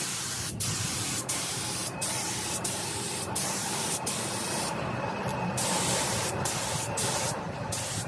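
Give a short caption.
Gravity-feed air spray gun spraying epoxy primer onto a steel fender: a steady hiss of atomising air in repeated passes, broken by many short pauses and a few longer ones as the trigger is released.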